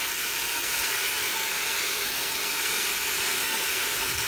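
Chopped carrots, onions and celery sizzling as they sauté in a stockpot: a steady, even hiss.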